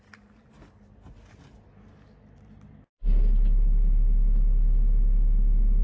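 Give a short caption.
A few faint clicks and knocks.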